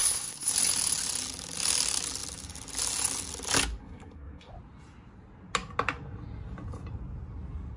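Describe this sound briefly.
Light clicks and knocks of parts and tools being handled.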